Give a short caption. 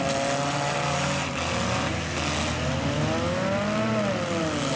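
Several four-cylinder demolition derby cars' engines revving hard, their pitches rising and falling over one another.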